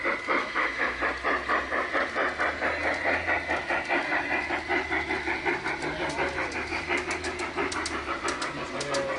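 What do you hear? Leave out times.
Model steam locomotive's sound unit on a garden railway.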